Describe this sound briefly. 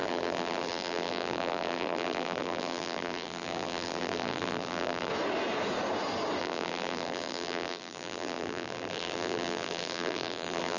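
Double-stack intermodal container train rolling past close by: a steady loud noise of steel wheels on the rails and rattling well cars, with scattered clacks as wheels cross rail joints.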